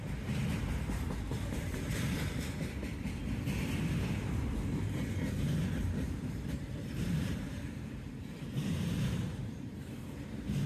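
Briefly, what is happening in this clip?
Cars of a long double-stack intermodal container train rolling past: a steady, loud low rumble of freight-car wheels on the rails, with occasional sharp clanks.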